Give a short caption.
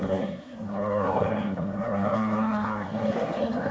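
African buffalo bellowing in long, low, drawn-out calls.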